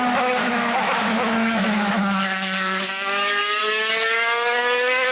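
Single-seater race car's engine accelerating hard up the hill, its pitch climbing between upshifts.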